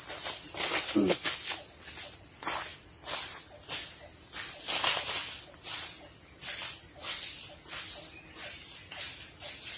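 Steady high-pitched drone of a forest insect chorus, with soft regular footsteps crunching through leaf litter. The sound cuts off abruptly near the end.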